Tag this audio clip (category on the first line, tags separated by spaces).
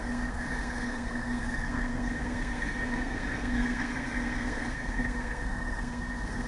Soundscapes > Nature
field-recording weather-data alice-holt-forest Dendrophone sound-installation modified-soundscape soundscape data-to-sound phenological-recording nature artistic-intervention raspberry-pi natural-soundscape